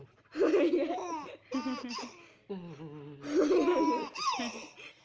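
A baby laughing hard in three bursts of high-pitched giggles, with short, lower adult voice sounds in between.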